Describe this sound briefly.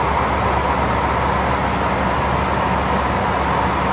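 Steady drone of a cargo plane's engines and rushing air, heard from inside the aircraft in flight.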